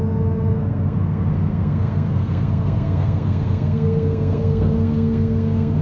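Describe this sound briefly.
Diesel engine of a Hitachi Zaxis 210F amphibious excavator running steadily under load as it digs, heard from the machine, with a steady higher hum over the engine note. A few sharp knocks.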